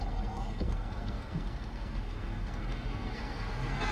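Steady low rumble of an idling vehicle engine under a constant hiss of wind and rain noise.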